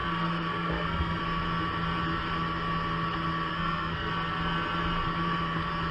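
Snowmobile engine running at a steady cruising speed: an even, muffled drone with no change in pitch, heard through a waterproof camera housing.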